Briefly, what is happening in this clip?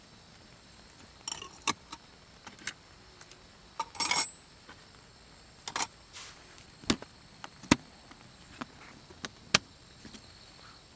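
Small camping items being handled and packed into a plastic storage box: about a dozen scattered sharp clicks and clacks of lids, bottles and utensils being set down, with a few brief rustles.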